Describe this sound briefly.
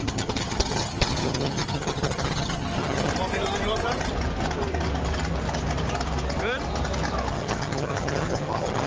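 A Chevrolet Malibu drag car's engine running at idle, loud and steady, with crowd voices around it.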